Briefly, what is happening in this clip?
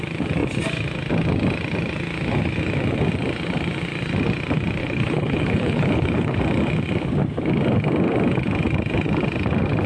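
Steady running noise of a vehicle on the move: engine hum mixed with road and wind noise, continuous and unbroken, with a steady high whine running through it.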